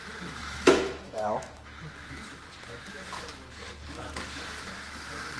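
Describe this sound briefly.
Remote-control toy car's small electric motor and gears whirring as the car strains while a cat holds it back.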